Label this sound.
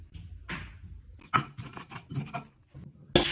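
frying food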